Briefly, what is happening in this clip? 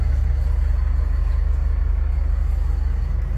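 Fishing boat's engine running with a steady low drone, heard from inside the wheelhouse.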